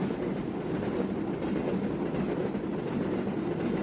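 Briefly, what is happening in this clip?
A freight train hauled by a diesel locomotive passes close by: a loud rumble of engine and wagons on the rails.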